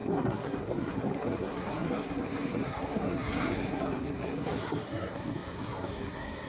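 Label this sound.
race car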